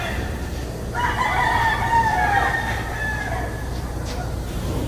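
A rooster crowing, faint: the falling tail of one crow right at the start, then a full crow of about two seconds starting about a second in.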